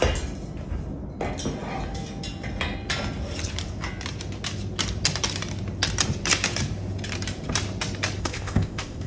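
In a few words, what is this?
bird claws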